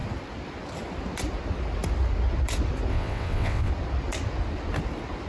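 Dry twigs snapped by hand: about seven sharp cracks at uneven intervals.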